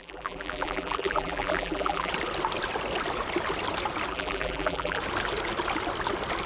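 Trickling, bubbling water like a small stream, fading in over the first second and then running steadily, with many small drips and bubbles through it.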